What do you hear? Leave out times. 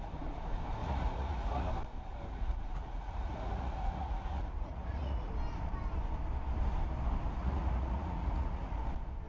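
Passenger train running at speed, heard from inside the carriage: a loud, steady rumble of wheels on rail with heavy low-end running noise.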